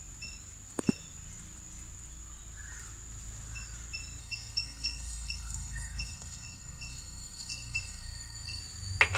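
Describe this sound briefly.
Crickets chirping faintly in a steady repeating rhythm.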